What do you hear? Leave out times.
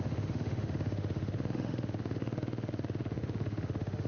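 Motor scooter's engine running at low speed, a steady low rumble close to the microphone.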